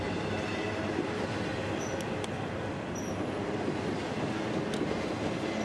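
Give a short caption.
A BNSF freight train passes close by at speed.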